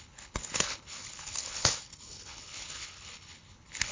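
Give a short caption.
Dry grass tufts crackling and tearing as a hand grips and tugs at them, with irregular sharp snaps of brittle stems.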